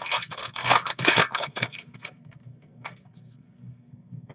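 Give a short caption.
A trading-card pack wrapper being torn open and the cards slid out and handled.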